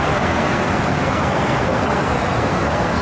Pierce Point Ranch barn ambience
quietude at the Pierce Point Ranch in Point Reyes park
CA, USA, 12 April, ~09:00